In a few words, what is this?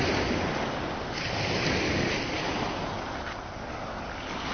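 sea waves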